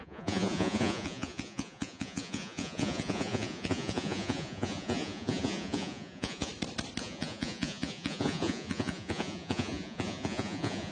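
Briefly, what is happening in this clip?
Fireworks cake firing: a rapid, continuous run of pops and crackles from its shots.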